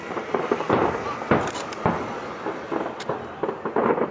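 Distant fireworks display: scattered bangs and crackles from aerial shells bursting, over a busy background of crowd voices.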